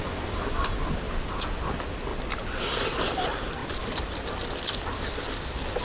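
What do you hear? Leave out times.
Close-miked eating: roast chicken being torn apart by plastic-gloved hands and chewed, heard as scattered small clicks and rustles.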